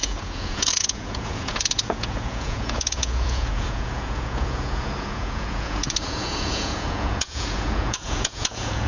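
Torque wrench on the cylinder head bolts of a BMW M57 diesel engine: short runs of ratchet clicks and single sharp metallic clicks as each bolt is pulled up to torque, over a low steady hum.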